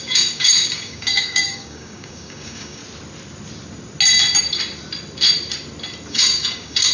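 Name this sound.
rigging hardware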